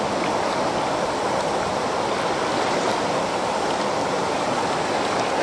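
Steady rush of river water flowing below a dam: an even, unbroken hiss.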